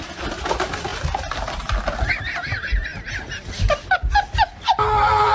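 An animal calling: a noisy scuffle at first, then wavering cries about one and a half seconds in, a quick run of short calls about four a second, and one longer held call near the end.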